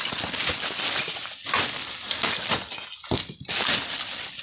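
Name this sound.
charcoal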